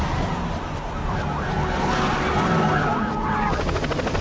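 Police siren wailing, rising and falling in pitch, over a steady rumble of car engines and traffic. The whole soundtrack is played in reverse.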